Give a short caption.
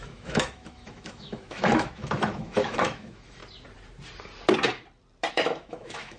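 Plastic air-intake ducting and air box parts on a BMW S85 V10 being pulled loose and handled: an irregular run of clicks and knocks with rubbing and rustling between them.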